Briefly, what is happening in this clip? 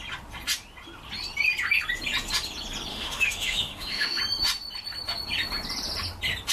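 Pet birds chirping and calling, with many short chirps in quick runs and a few held whistles. Occasional sharp taps come from around the cages and perches.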